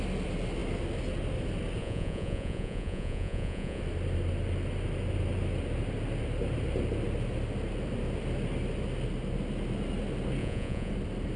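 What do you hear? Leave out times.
Street traffic at an intersection.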